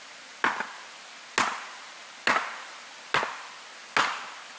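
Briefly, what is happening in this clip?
Bushcraft knife being batoned through firewood on a chopping block to split kindling.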